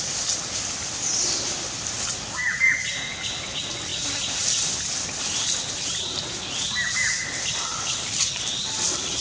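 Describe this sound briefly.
Animal calls in forest.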